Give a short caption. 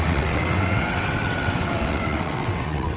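Side-loading garbage truck's diesel engine pulling away.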